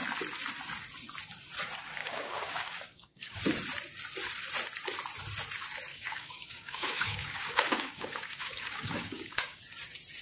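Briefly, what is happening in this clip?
Dry sand-cement lumps crumbling in bare hands, the gritty powder sifting down into a plastic tub: a steady grainy hiss full of small crackles.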